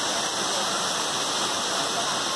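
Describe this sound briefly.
Torrent of muddy floodwater rushing down a road in a cloudburst, a loud, steady, unbroken rush mixed with heavy rain.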